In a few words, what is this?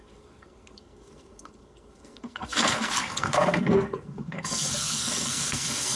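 water tap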